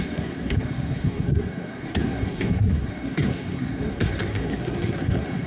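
Computer keyboard keystrokes: irregular sharp clicks with dull low thuds among them, some in quick runs, others spaced apart.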